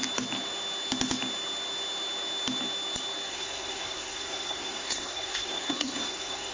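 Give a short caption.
Steady whoosh of a coal forge's blower.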